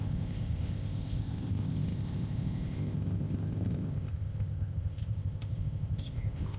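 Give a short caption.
Small motorcycle engine of a three-wheeled mototaxi running steadily while riding.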